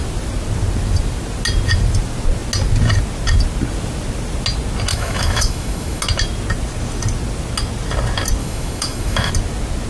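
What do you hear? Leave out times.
Sharp metallic clicks at irregular intervals, some in quick pairs: a horseshoe magnet snapping onto and being stroked slowly along the Philco shadow meter's weakened magnet to re-magnetize it.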